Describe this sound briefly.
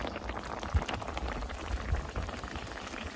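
Fish stew in coconut butter and annatto sauce bubbling at a steady simmer in a pan, a dense crackle of small popping bubbles.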